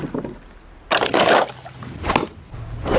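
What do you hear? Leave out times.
Steel shuriken striking test targets (a wooden board, a metal pan, a watermelon): a string of sharp knocks, cracks and clanks, some ringing briefly, with short scraping, chopping sounds between them.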